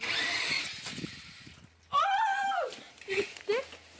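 A short burst of noise as a toy RC monster truck is launched off a ledge, then a loud, high-pitched shout and two short excited cries from the kids watching the jump.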